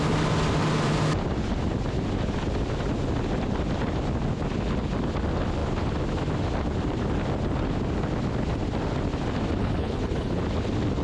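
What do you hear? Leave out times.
Wind on the microphone and water rushing past the hull of a fast-running sportfishing charter boat.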